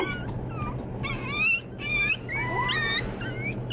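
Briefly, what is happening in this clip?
A litter of young puppies whining and yipping, with many short, high squeaky cries overlapping.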